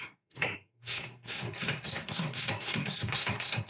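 Socket ratchet wrench clicking steadily, about four clicks a second, as a fastener is turned. A few separate clicks come just before the run starts.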